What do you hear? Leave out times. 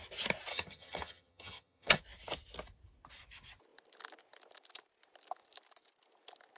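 Ink blending brush dabbed on an ink pad and rubbed along the edges of paper envelope pockets, with paper being handled: a faint scratchy rustling with many small taps.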